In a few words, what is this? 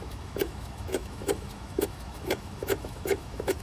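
battery clamp nut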